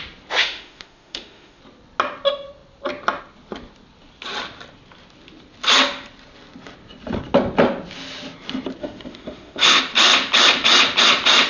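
Oak boards and screws being handled, with scattered knocks and scrapes. From about nine seconds in, a power drill drives a screw into the oak ladder side, giving a loud, rapid run of regular pulses.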